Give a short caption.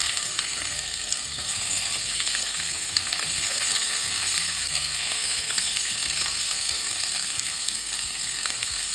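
Sliced onions and chopped ginger dropped into hot oil, ghee and cumin in a stainless-steel kadai.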